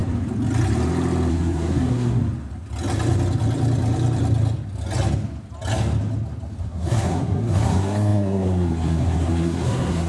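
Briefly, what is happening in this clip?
Ford Bronco II engine revving hard as the truck churns through mud.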